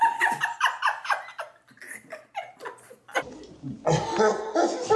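Two people laughing and squealing, with a quieter patch in the middle, then breaking into hard laughter again for the last couple of seconds.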